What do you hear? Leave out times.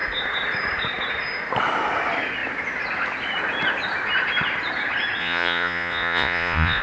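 Birds singing and calling: short high whistled phrases over a steady, dense chorus.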